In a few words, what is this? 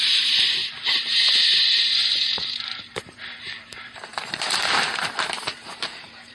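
pouring feed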